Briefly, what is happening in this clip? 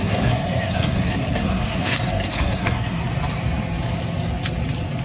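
Steady low rumble with a faint steady hum, and a few sharp clicks.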